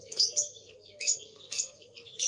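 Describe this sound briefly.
Small birds chirping in quick, repeated short high notes, one now and then falling in pitch, over a steady low drone.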